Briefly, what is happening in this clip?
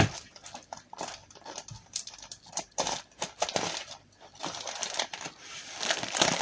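Plastic mailing bag crinkling and rustling as it is cut open with scissors and pulled apart by hand.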